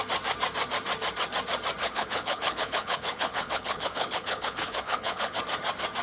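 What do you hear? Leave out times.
Electric chaff cutter running, its blade flywheel chopping fodder stalks fed into it in a fast, even, steady rhythm.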